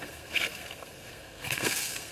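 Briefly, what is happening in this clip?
A hand-held sharp stone chopping at the base of a sapling.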